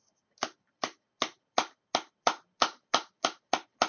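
A can of dip (moist smokeless tobacco) being packed: about ten sharp, evenly spaced taps, roughly three a second, as the lid is struck with a finger to pack the tobacco down before opening.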